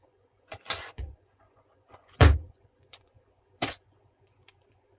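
A handful of sharp knocks and clicks from a Sony Vaio laptop's LCD screen panel being lifted out of its lid and laid face down over the keyboard. The loudest knock, with a dull thump, comes about halfway through.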